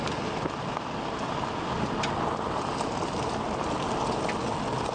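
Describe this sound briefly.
Steady road and engine rumble of a car driving, heard from inside the moving vehicle, with a few short sharp ticks.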